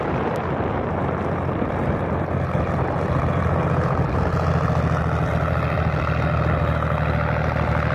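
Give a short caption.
Heavy diesel engine of an ATT (izdelie 401) tracked artillery tractor, heard from inside its cab. It idles.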